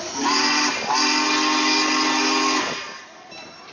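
Steam locomotive whistle: a short toot and then a long blast of nearly two seconds, several notes sounding together, before it cuts off and fades.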